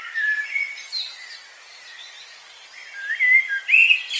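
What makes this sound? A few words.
bird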